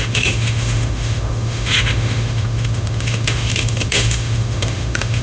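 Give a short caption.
Small oyster shells being shucked by hand: scattered clicks, scrapes and cracks as a knife works at the shells, mixed with the crinkle of a plastic bin liner. A steady low hum runs underneath.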